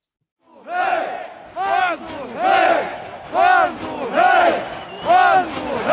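A crowd of protesters chanting in unison, starting about a second in: a rhythmic shout repeated roughly once a second, each one rising and falling in pitch.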